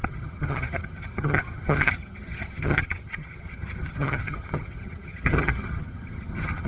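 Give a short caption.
Twin Yamaha 350 hp four-stroke V8 outboards droning under way on a RIB.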